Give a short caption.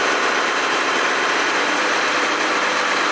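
Volvo Penta D13 marine diesel of an IPS1200 drive running steadily, heard loud inside the engine room.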